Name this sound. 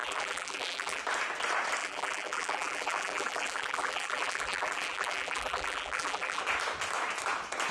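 audience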